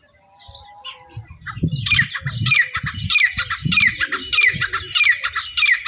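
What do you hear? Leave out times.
Grey francolin (grey partridge) calling.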